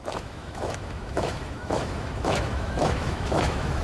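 A military honor guard marching in unison: many boots striking the pavement together as one step, about two steps a second, in a steady cadence that grows louder as the column approaches.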